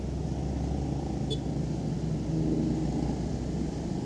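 Steady engine hum and road rumble of a motorcycle being ridden in traffic.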